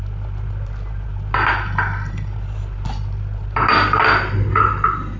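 Utensil clinking and clattering against a metal cooking pan as paneer cubes are added to bubbling masala gravy. A few clinks come about one and a half seconds in and a louder cluster about three and a half seconds in, over a steady low hum.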